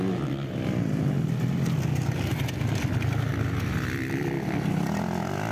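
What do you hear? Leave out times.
Motocross dirt bike engines revving hard, pitch rising and falling repeatedly as the riders open and close the throttle.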